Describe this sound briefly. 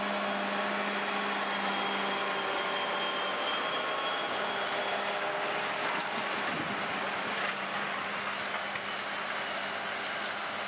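John Deere 8310R and New Holland T7.315 tractors' six-cylinder diesel engines running under ploughing load, with a high steady whine over the engine note.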